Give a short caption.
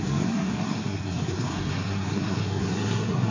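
Pickup truck engine running under load as the truck drives through mud, its pitch rising and falling with the throttle.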